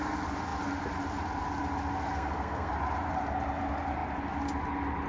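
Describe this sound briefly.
Two-stroke chainsaw running steadily at a constant speed.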